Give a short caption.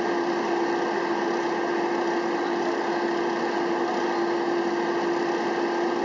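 A small engine running steadily at constant speed, loud and close, with a constant hum over a dense mechanical noise.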